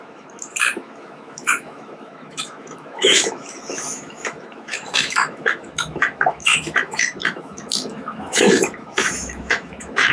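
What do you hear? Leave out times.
Close-miked wet eating sounds: a metal spoon scooping soft fruit jelly from plastic cups, with mouth squelches, slurps and chewing of jelly and red grapes. It comes as many short, irregular smacks and clicks.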